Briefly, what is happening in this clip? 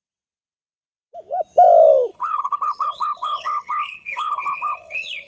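Birds calling.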